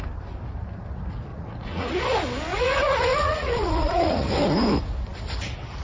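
A long animal call lasting about three seconds, rising and falling in pitch, over a steady low rumble, followed by a single sharp click near the end.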